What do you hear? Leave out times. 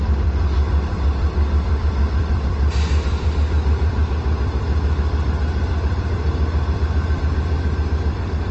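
GE diesel freight locomotives running near idle, with a deep, rapidly pulsing engine note.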